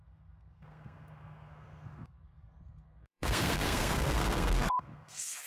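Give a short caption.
Model rocket launch.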